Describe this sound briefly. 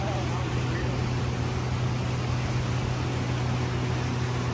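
Mercury outboard motor running steadily at cruising speed, a constant drone, over the rush of the boat's wake and wind.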